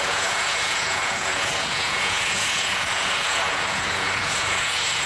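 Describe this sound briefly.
AgustaWestland AW139 ambulance helicopter running on the ground with its rotors turning: a steady, high turbine whine over rotor and engine noise that holds level throughout.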